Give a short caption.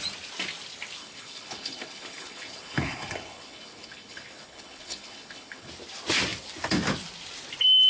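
Mercury 135 Optimax direct-injection V6 two-stroke outboard running steadily.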